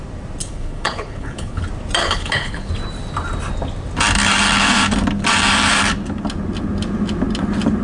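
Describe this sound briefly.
Kitchen handling sounds: sauce-coated pork pieces lifted with chopsticks and dropped into a metal air fryer basket, giving scattered clicks, light knocks and short wet rustles.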